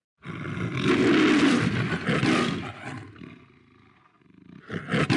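MGM Leo the Lion logo roar, a recorded lion roaring twice. A long roar starts after a moment of silence and fades away, then a shorter second roar comes near the end.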